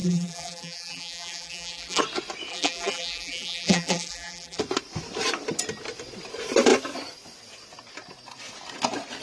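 Scattered sharp knocks and clunks of gear and a plastic fish crate being handled on a boat, the loudest about six and a half seconds in, over a faint steady high-pitched whine.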